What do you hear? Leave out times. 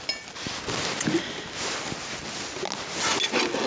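Camping gear being handled and rummaged through.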